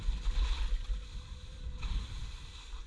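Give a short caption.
Wind noise rumbling on a skier's action-camera microphone.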